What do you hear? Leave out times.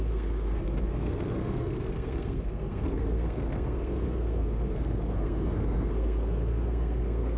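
Single-cylinder four-stroke Predator kart engine running steadily at low speed, heard from on board the kart, under a heavy low rumble of wind on the microphone.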